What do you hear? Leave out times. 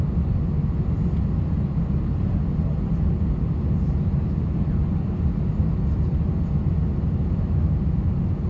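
Steady cabin noise inside an Airbus A319 airliner: a constant low rumble with steady hums over it and no change in level.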